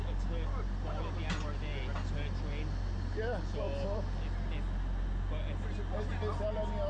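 Steady low hum of a stationary LNER Azuma train standing at the platform with its doors open, with indistinct voices over it.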